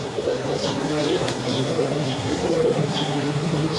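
Pigeons cooing over and over, with short high chirps of small birds above them.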